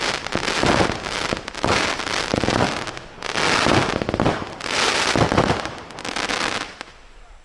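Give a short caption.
A Winda 'Front Row Seats' 500-gram consumer fireworks cake firing its 60+60 shots: a dense, rapid stream of launches and bursting pops.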